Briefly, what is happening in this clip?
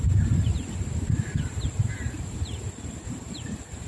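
Outdoor riverbank ambience: scattered short bird calls over a low, uneven rumble, with a steady high-pitched hum throughout.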